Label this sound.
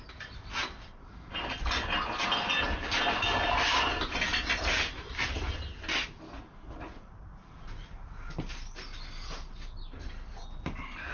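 hand tools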